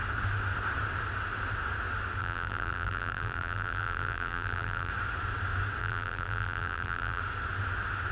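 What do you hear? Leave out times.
Motorcycle cruising at a steady speed: a constant engine drone and the rush of wind over the mounted camera, with no change in pitch or level.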